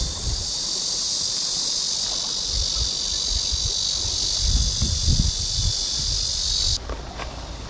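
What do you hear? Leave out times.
A high, steady insect chorus over the rush of a mountain stream, with wind gusting on the microphone.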